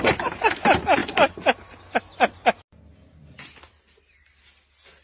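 A cat meowing in a rapid series of short cries, about four a second, each falling in pitch. The cries cut off abruptly about three seconds in, leaving a few faint taps.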